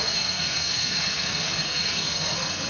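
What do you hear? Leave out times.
Union Pacific 844, a 4-8-4 steam locomotive, standing with steam up, giving off a steady hiss of steam with a constant high whine over it.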